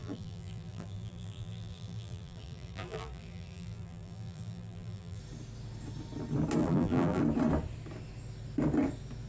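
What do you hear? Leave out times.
Hand saw cutting through the top of a red plastic jerrycan in rapid back-and-forth strokes.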